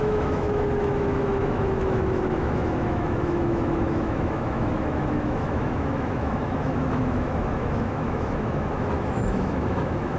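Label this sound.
electric train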